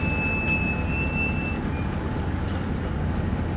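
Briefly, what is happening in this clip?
Steady low engine rumble of a boat on the water.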